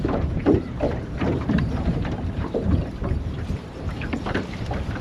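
Small waves lapping and slapping irregularly against the hull of a small aluminum fishing boat, a few splashes a second.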